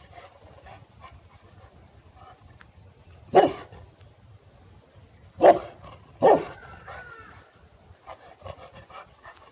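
A Boerboel (African mastiff) barks three times, with the last two barks close together. It is barking at an unfamiliar object.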